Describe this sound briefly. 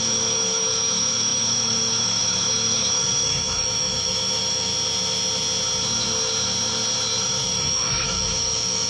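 Skyfire SVM1 CNC mill spindle spinning up.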